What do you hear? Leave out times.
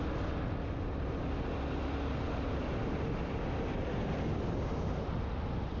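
Motorcycle in motion: steady engine and road noise under a constant low rush of wind buffeting the microphone.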